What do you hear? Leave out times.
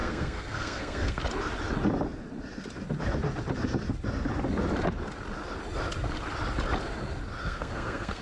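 Mountain bike riding fast down a dirt trail: tyres rolling over dirt and roots, with the chain and frame clattering over the bumps.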